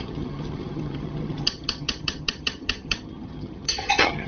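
A cooking spatula tapping against the rim of a frying pan: a quick run of about nine sharp clicks starting one and a half seconds in, then a couple more near the end.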